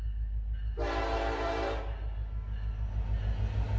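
Canadian National freight train's lead diesel locomotive sounding one horn blast of about a second, about a second in. Under it runs the low rumble of the approaching locomotives, growing louder.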